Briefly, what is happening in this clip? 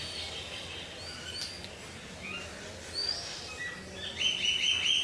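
Small birds chirping: scattered short high chirps.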